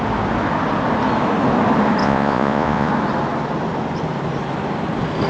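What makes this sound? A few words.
traffic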